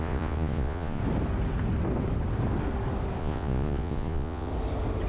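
Wind buffeting the microphone over choppy water rushing past a moving charter boat, with a faint steady hum from the boat's engine.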